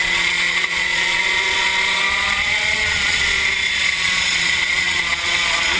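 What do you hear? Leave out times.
TM K9c 125 cc two-stroke shifter kart engine at racing speed, heard onboard. Its pitch climbs and falls through corners and gear changes, dropping sharply at several downshifts.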